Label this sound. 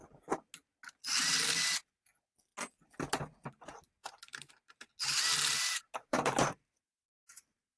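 cordless drill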